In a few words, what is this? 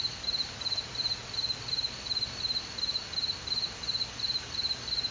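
cricket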